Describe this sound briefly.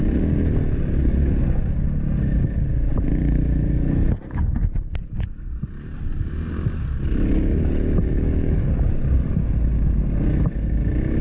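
KTM 500 EXC-F single-cylinder four-stroke dirt bike engine running under throttle on a rough trail, with rattling and scraping from the bike over the ground.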